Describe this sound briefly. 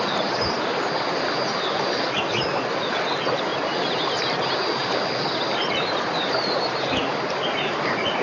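Many short, high bird chirps scattered throughout, over a steady rushing noise like running water and a steady high-pitched tone.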